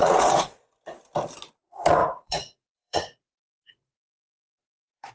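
Electric hand mixer beating thick cookie dough in a glass bowl stops about half a second in, followed by a handful of short clinks and knocks as the metal beaters tap the glass bowl and the mixer is set down on its heel rest.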